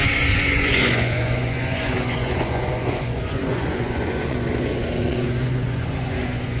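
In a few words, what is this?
engine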